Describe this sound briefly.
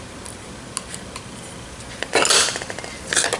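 Plastic scraper tool rubbing over transfer tape on a ceramic mug.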